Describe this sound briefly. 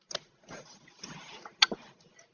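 A few sharp clicks.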